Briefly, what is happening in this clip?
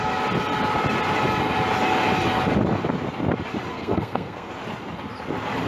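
WDM3A diesel locomotive sounding its air horn in three long blasts as it approaches, each louder than the last.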